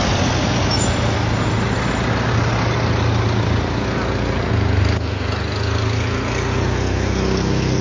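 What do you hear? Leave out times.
Road traffic on a city street: cars, a van and buses passing, a steady low hum over a wide noise that stays at an even level.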